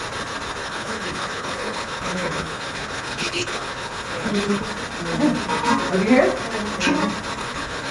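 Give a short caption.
Spirit box radio sweeping rapidly through stations.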